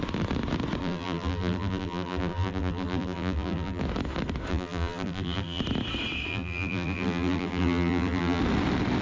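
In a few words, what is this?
fireworks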